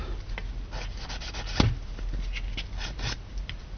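Small needle file scraping across a broken part in short, irregular strokes, roughening the break and taking off leftover adhesive residue.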